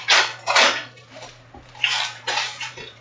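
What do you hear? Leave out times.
Stacks of Panini Prizm trading cards being handled on a tabletop: a run of quick scraping, sliding and tapping sounds as cards are laid onto piles and squared up.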